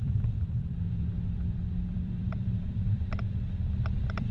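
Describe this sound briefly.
Steady low rumble of a car's engine and tyres on a paved road, heard from inside the cabin while driving, with a few small clicks now and then.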